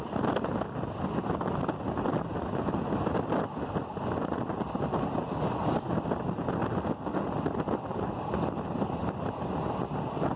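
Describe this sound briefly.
Running noise of a moving train heard from an open window or door: a steady rush of wheels on the rails with wind buffeting the microphone, and occasional brief clicks.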